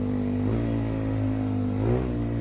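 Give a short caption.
Yamaha Mio scooter's single-cylinder four-stroke engine heard on the move, revving up and dropping back again and again as the throttle is worked.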